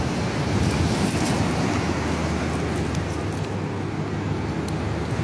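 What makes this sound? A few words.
traffic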